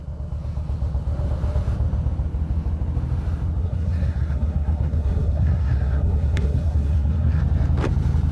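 Harley-Davidson Fat Boy's V-twin engine running steadily as the motorcycle is ridden, fading in at the start. A single sharp tick comes near the end.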